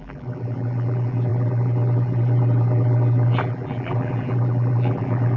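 A steady low machine-like hum with many overtones, starting less than half a second in and holding level.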